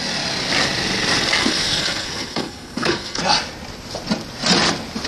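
A few scattered knocks and clunks from a motor scooter being handled with its engine off as the rider climbs off, the loudest near the end, over a steady camcorder hiss.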